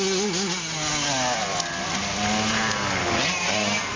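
Motocross bike engines revving, their pitch rising and falling repeatedly with the throttle.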